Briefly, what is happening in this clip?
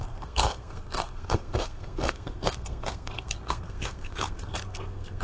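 Biting into and chewing crispy deep-fried chicken-skin chicharon.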